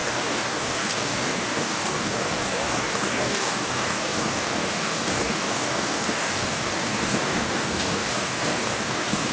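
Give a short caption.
Steady rain falling: an even hiss, with faint ticks of single drops.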